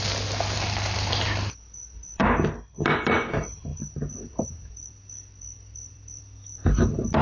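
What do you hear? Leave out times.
A small ceramic spoon knocking and clicking against a wooden tabletop.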